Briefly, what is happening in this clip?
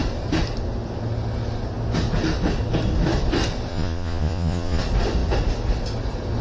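Electric commuter train running, heard from inside the front car.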